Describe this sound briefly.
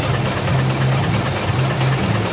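Small vertical single-cylinder steam engine running fast on live steam for the first time, its exhaust steam hissing with a rapid, even beat over a steady low hum.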